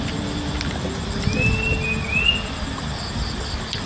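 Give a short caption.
Evening field ambience: insects trilling steadily in a high, pulsing chorus.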